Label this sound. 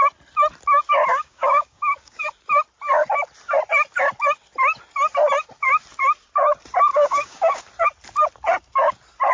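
beagle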